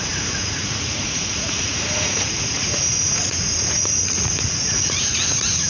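Steady high-pitched insect chorus, with light footsteps on a dirt road as scattered soft clicks.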